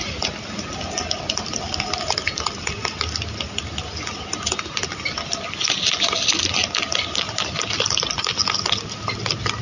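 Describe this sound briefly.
Young rabbits chewing fresh green leaves close to the microphone: a rapid, irregular run of small crisp crunching clicks.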